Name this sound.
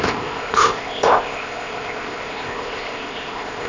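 spoon and pot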